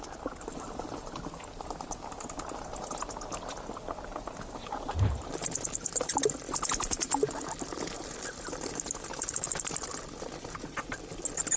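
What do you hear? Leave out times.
Bats calling.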